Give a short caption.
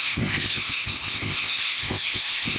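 Nesting colony of birds crying out continuously, many overlapping calls at once: the birds are screaming at people walking among their nests.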